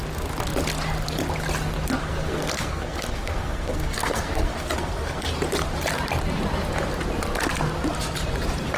赤崁遊客碼頭, Baisha Township - In the dock
In the dock
Zoom H6 +Rode NT4
Penghu County, Baisha Township